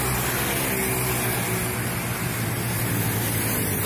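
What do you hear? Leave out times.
Road traffic passing.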